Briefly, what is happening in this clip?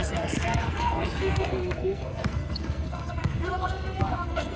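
A basketball being dribbled and bounced on an outdoor concrete court, short repeated thuds.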